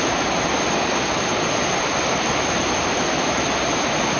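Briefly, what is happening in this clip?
Fast mountain river rapids rushing over boulders.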